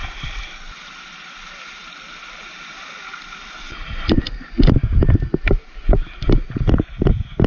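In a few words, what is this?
footsteps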